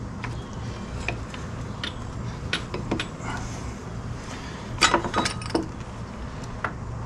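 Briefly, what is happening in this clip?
Light metallic clicks and clinks of a motorcycle rear brake caliper and its pads being jiggled onto the disc rotor to seat the pads.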